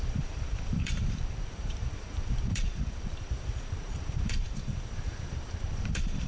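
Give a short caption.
Machete strokes chopping through trailside vegetation.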